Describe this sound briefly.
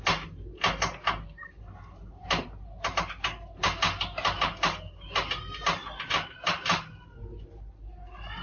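Trapped mice scrambling inside a glass-and-wire-mesh tank trap: rapid, irregular clicks and scratches of claws on the glass and mesh.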